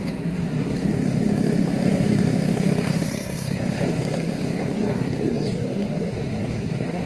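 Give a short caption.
Steady low drone of an engine running.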